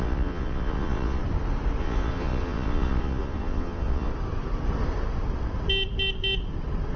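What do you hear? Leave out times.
KTM RC 200 motorcycle's single-cylinder engine running steadily under way, over constant road noise.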